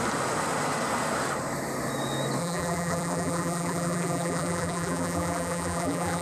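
A steady low engine hum over a constant hiss, like a vehicle engine idling. The hum grows a little stronger about one and a half seconds in.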